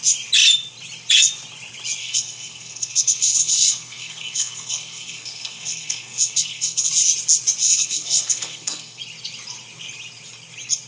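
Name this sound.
parakeet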